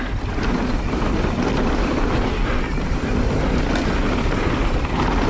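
Wind buffeting an onboard action camera's microphone as a mountain bike rolls down a dry dirt trail, with a steady low rumble from the tyres on the loose surface.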